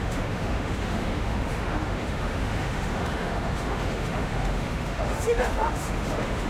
plasa catalunya entrada corte ingles
Plaça Catalunya Entrada Corte Ingles
Ingles, Corte, Entrada, Catalunya, Plasa